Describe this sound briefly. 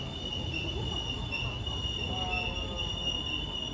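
Hanshin 8000 series electric train pulling into the platform, its wheels squealing with a steady high-pitched tone over a low rumble as it brakes.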